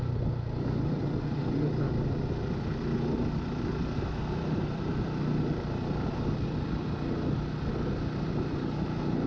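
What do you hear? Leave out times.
Motorcycle engine running steadily.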